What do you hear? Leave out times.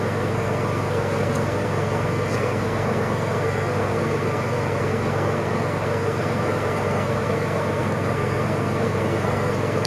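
A steady, unchanging hum with a faint hiss underneath.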